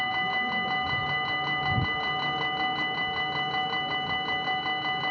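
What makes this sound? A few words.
level crossing bell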